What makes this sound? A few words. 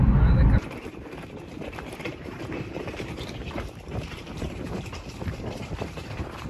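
car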